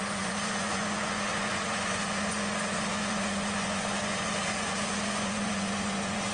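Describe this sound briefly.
1973 Caterpillar 983 Traxcavator's diesel engine running steadily under load as the track loader climbs a slope with a full bucket.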